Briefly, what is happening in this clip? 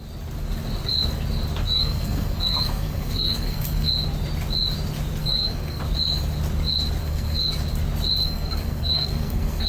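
A night creature chirping.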